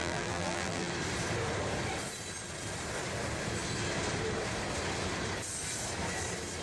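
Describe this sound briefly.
A freight train's open-top hopper cars rolling past close by: steel wheels on the rails make a loud, continuous rumble and rattle, with a few brief dips in level.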